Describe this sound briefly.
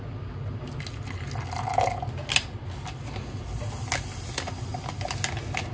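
Dishes and cutlery clinking and clattering in several short bursts of sharp knocks, some with a brief ring, over a steady low hum.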